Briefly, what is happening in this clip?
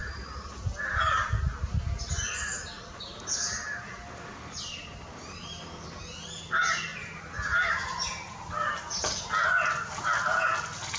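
Birds calling outdoors in repeated short bursts, with thinner, higher chirps scattered among the lower calls.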